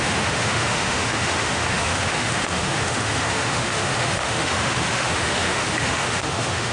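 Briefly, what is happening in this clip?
Steady rain falling on trees, ground and water, with the water of a small stone-channelled stream trickling over its low cascades beneath, and now and then a single drop ticking close by.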